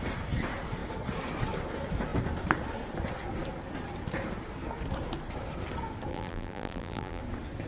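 Footsteps of several people walking down concrete stairs, an uneven run of steps with clothing rustle, plus one brief sharp click a little under three seconds in.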